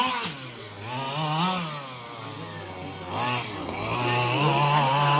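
FG Marder RC buggy's 25 cc two-stroke petrol engine running under throttle. Its note rises and falls several times as the throttle is worked, dips lower around the middle and holds higher near the end.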